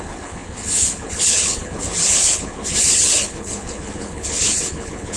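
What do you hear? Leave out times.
Stick broom sweeping a marble-tiled floor.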